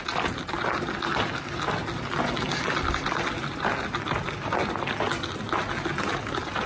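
Gravel crunching in quick, irregular clicks as it is crossed on a rough, unlit tunnel floor.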